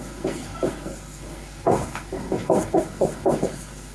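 Felt-tip marker writing on a whiteboard: a quiet run of short strokes and taps, faint at first and coming quicker and more distinct from about two seconds in.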